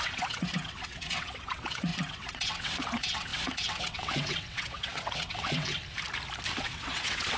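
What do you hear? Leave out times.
Bare feet and hands splashing and sloshing through shallow, muddy water in an irregular run of small splashes and trickles.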